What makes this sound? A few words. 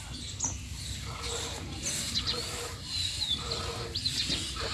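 milking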